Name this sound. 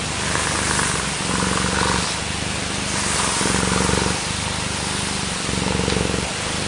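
cat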